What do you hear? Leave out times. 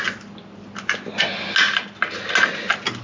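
Socket ratchet clicking in short irregular bursts as the 10 mm nuts on the oil strainer cover plate of a 1971 VW Beetle's air-cooled engine are snugged down by hand in a star pattern, by feel rather than to a torque spec.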